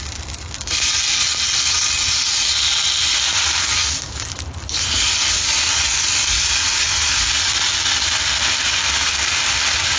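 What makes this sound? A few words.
frying bacon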